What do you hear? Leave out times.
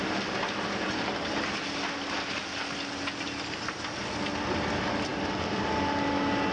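Liebherr R 950 Demolition excavator working a building down: its 272 hp diesel engine and hydraulics running under load, with continuous clatter and crunching of broken concrete from the demolition tool on its long-reach arm. The sound breaks off abruptly a few times.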